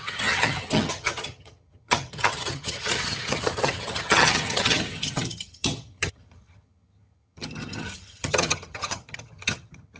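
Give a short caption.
Small toy cars clattering and rattling down a grey plastic spiral race track, in several bursts of fast clicking with short pauses between.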